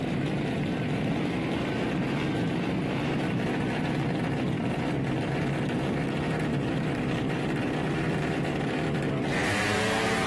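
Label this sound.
motorcycle engine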